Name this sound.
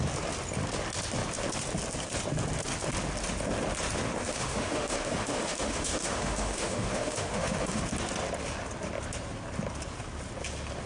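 horse hooves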